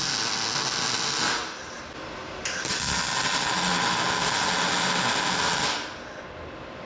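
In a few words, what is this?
welder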